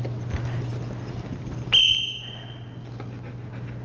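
A single short, high-pitched blast on a dog-training whistle about two seconds in, starting sharply and fading quickly: the one-blast signal for sit. A steady low hum runs underneath.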